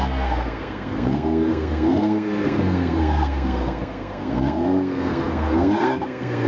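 Ford ST hatchback's turbocharged four-cylinder revved in the driveway, several quick blips, each climbing and falling back, heard from the tailpipe. It breathes through a new Magnaflow straight-through race muffler fitted in place of the resonator on stock-size piping, which gives it an exhaust note.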